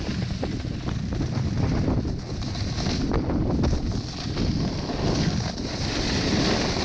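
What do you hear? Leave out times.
Wind buffeting an action camera's microphone as a snowboard runs down a groomed piste, with the board's edge scraping and hissing over the tracked snow in repeated surges.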